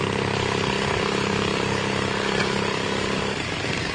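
Cordless drill running a homemade shaker screen (soil classifier): a steady motor hum with the screen rattling as it sifts dirt. About three and a half seconds in the steady hum drops out, leaving an uneven rattle.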